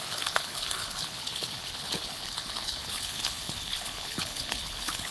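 Food sizzling in a hot pan or on a grill, a steady hiss with many small irregular crackles and pops.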